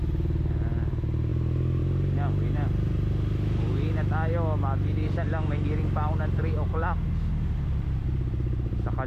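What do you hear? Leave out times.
Motorcycle engine running under way at road speed, its pitch rising and falling several times as the bike speeds up and slows.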